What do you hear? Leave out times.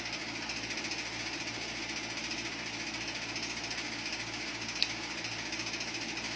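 Electric stand fan running: a steady motor hum and whir of the blades.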